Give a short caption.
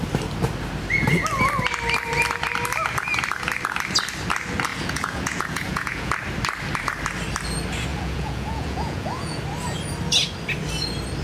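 Open-air ambience.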